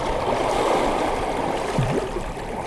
Greystones Harbour, Rathdown Lower, Co. Wicklow, Ireland - The Sunken Hum Broadcast 102 - The Harbour in Greystones - 12 April 2013
A nice time watching the water coming in at the harbour greystones.
This is the 102nd broadcast of The Sunken Hum - my daily sound diary for 2013.